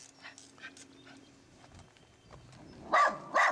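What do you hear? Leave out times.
Dandie Dinmont terrier barking at a white tiger pacing behind the fence.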